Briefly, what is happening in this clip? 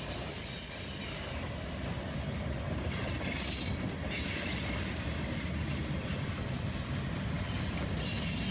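Freight cars rolling past on a curve: a steady rumble of steel wheels on rail, with high-pitched wheel flange squeal that comes and goes several times.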